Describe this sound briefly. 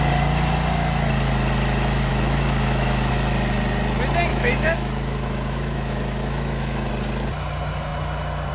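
Ditch Witch walk-behind trencher's small gasoline engine running steadily as its digging chain cuts a trench through the pasture soil.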